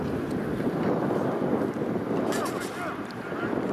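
Steady wind noise on the microphone, with faint distant voices calling out about two and a half seconds in.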